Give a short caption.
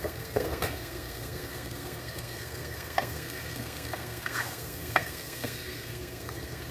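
Wooden spatula stirring squid and onions in a pan, scraping and knocking against the pan at irregular intervals over a steady sizzle.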